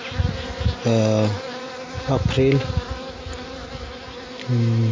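Honeybees buzzing around an opened wooden hive, with a few short, louder buzzes as single bees fly close past.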